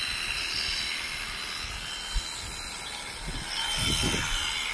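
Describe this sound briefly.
Electric shearing handpiece running steadily with a high buzz as it cuts through alpaca fleece, with occasional low thumps from handling the animal.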